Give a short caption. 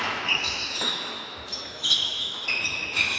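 Indoor volleyball rally.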